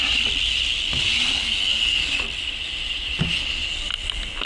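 A steady high-pitched hiss. Near the end come three or four sharp clicks as a BMX bike rolls into the concrete bowl.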